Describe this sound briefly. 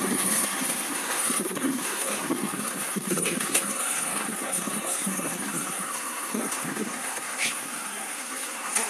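Demy-size sheet-fed offset printing press running steadily.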